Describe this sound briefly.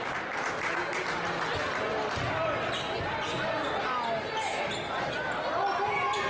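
Basketball game in a gym: a ball bouncing on the hardwood court, with indistinct voices of spectators and players in the hall throughout.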